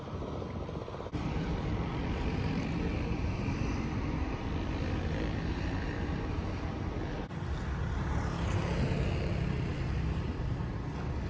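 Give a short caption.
Low, steady rumble of a large motor yacht's engines and churned water as it manoeuvres slowly, mixed with wind on the microphone.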